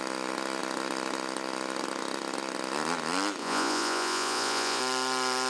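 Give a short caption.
Large-scale radio-controlled Spitfire model's piston engine, just started, idling steadily with its propeller turning.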